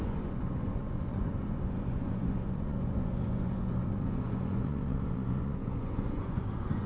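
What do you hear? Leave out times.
Vintage scooter engine running under way, its pitch climbing steadily as it accelerates.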